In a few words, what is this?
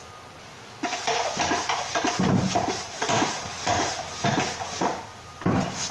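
pump sprayer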